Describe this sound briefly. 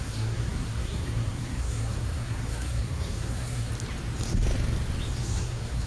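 House sparrows chirping faintly now and then over a steady low background rumble.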